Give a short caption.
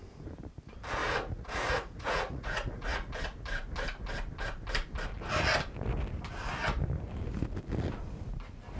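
A steel blade, used as a hand scraper, scraping the wooden end wedge of a guitar body down flush with the sides.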